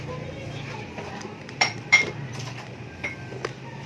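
Metal kitchenware clinking: two sharp clinks about two seconds in, a third of a second apart, then a few lighter ticks.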